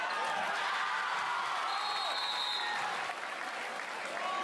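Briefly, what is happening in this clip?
Live basketball game sound in a gym: the ball bouncing on the hardwood, sneakers squeaking, and a crowd shouting and cheering throughout.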